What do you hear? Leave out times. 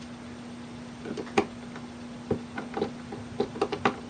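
Irregular light metallic clicks and taps of a hex key turning and seating screws on a mini lathe's rotary table assembly, over a steady low hum.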